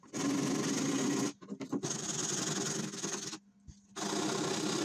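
A small piece of sandpaper rubbed by hand over the bare wood of a classical guitar's bridge seat, in three bouts of fast back-and-forth scrubbing with short pauses between. It is scuffing off old glue to prepare the seat for regluing the bridge.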